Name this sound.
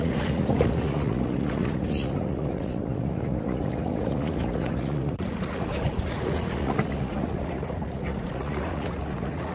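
boat engine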